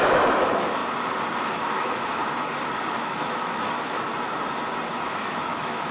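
Conventional milling machine's spindle turning a friction stir processing tool pressed onto an aluminium 5083 plate during the plunge, a steady mechanical noise. It drops in level about half a second in and then holds even.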